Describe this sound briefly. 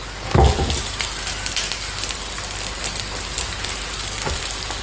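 Oil sizzling and crackling under potato-shred wraps frying on a griddle pan.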